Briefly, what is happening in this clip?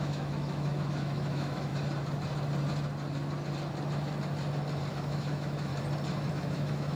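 Tracked rice combine harvester running at work, its engine a steady low hum.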